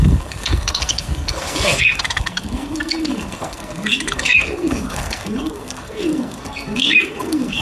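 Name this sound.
budgerigar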